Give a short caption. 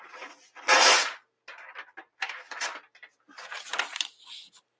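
Sheets of paper from a large roll being handled.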